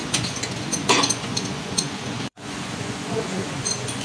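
Scattered metallic clinks and clicks of a wrench working the hold-down nuts of a large diesel engine's starting air valve, over a steady low machinery hum. The sound drops out for an instant about halfway through.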